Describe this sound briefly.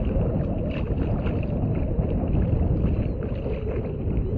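Wind buffeting the microphone and water sloshing around a person wading waist-deep in open water.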